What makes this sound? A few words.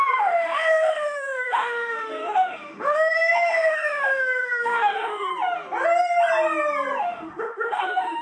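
dog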